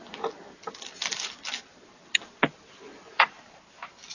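Soft rustling, then four sharp clicks and taps spread over the last two seconds, from wreath-making materials and a hot glue gun being handled on a tabletop.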